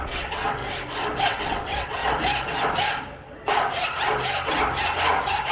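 Hacksaw cutting a thin metal tube held in a bench vise: quick back-and-forth strokes, about four to five a second, with a short pause a little past halfway before the sawing resumes.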